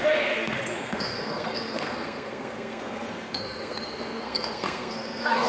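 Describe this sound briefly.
Basketball game sound in a gymnasium: a basketball dribbling on the hardwood floor, sneakers squeaking in short high chirps, and spectators' voices, all echoing in the large hall.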